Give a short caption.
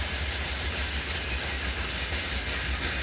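Freight train wagons rolling past on steel rails, a steady, continuous rolling noise of wheels on track.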